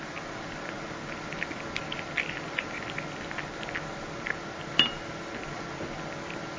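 A cat eating soft food from a ceramic bowl: small, irregular licking and chewing clicks, with one sharper clink against the bowl that rings briefly about four and a half seconds in.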